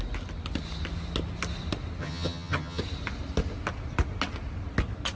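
A ball being juggled on knees and feet: irregular sharp taps, with a few louder thumps, and light footfalls on paving.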